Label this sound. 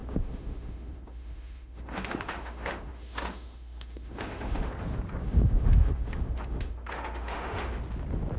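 vinyl film rubbing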